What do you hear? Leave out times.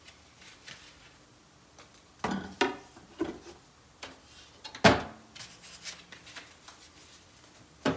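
Vinyl record and turntable being handled: irregular rustling and sliding of cardboard record sleeves with soft knocks and clicks, in scattered clusters.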